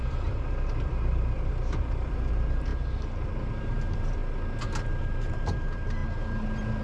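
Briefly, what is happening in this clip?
Valtra N91 tractor's diesel engine working steadily under ploughing load, heard from inside the cab, with a thin steady whine throughout.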